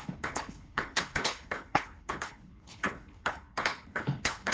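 Table tennis rally: a celluloid ball knocking alternately off a racket faced with Omega VII China tensioned-tacky rubber and the table, in a quick even rhythm of about three to four sharp clicks a second.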